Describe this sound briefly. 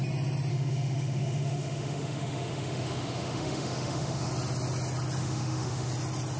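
Union Pacific diesel locomotive's engine running in a steady, deep drone as the unit rolls alongside.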